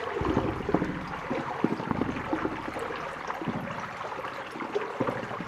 Volmerange-les-Mines, France - Bubbles in a pipe
Into the underground mine, water is entering into a pipe and makes some strange sounds. It's because of turbulence and some small bubbles.